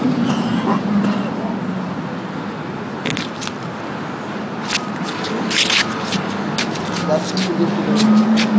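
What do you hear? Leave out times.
Busy outdoor transit-station ambience: a steady hum of traffic and background voices, broken by scattered sharp clicks and knocks.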